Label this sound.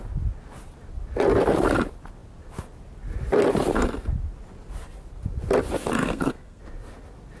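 snow shovel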